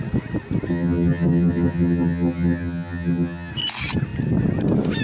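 Wind buffeting the microphone on an open boat, under a steady run of short, faint calls like birds honking. A brief hiss about four seconds in.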